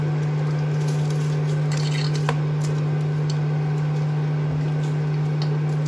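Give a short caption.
Cooking oil pouring in a thin stream from a plastic bottle into a stainless steel pot, a soft trickle with a few light clicks, over the steady low hum of the induction cooktop that is heating the pot.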